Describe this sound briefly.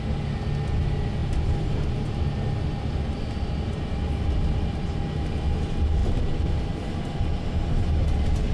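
Mercedes-Benz Citaro C2 LE city bus's diesel engine and Voith automatic gearbox running on the move.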